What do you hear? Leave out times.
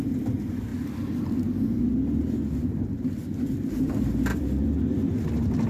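Interior of a Ford Transit minibus on the move: a steady low engine and road rumble, with scattered light clicks and rattles.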